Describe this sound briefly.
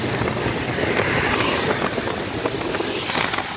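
Motorcycle engine running and wind rushing past while riding along a road.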